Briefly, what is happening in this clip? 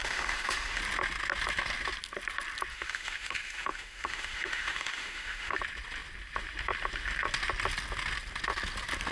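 Car tyre rolling through water and slush on wet lake ice, heard close to the front wheel: a constant splashing hiss under a dense stream of crackles and clicks from ice and spray.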